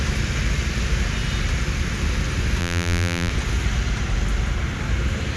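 Steady low rumble with a hiss above it: outdoor background noise, with no distinct event.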